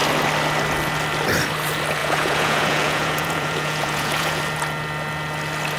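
Sea water washing against a rocky shore, an even hiss-like wash, with one brief sharp sound about one and a half seconds in and a faint steady low hum underneath.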